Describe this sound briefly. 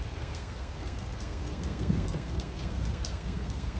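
Steady rain falling, with many small drop ticks, under a low rolling thunder rumble that swells and fades several times.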